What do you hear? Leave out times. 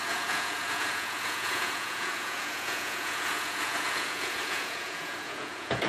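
Honda Odyssey's V6 engine idling steadily.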